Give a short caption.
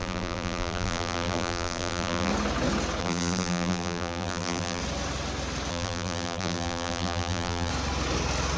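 Farm tractor's engine running as the tractor drives, its note rising and falling a few times.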